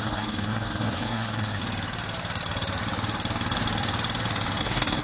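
Riding lawnmower's small engine running steadily with a fast, even chug.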